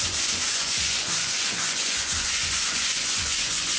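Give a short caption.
Hand sanding block scrubbed back and forth with sandpaper over painted drywall, cleaning up the ragged edges of peeled wallpaper before a skim coat. A fast run of rasping strokes.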